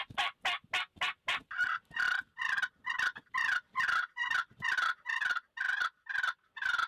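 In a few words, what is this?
turkey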